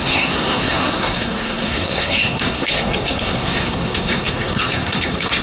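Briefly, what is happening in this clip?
A small garden hand fork raking soil out of a bonsai's root ball: rapid scratching and light clicks of the tines catching in the roots and loose soil.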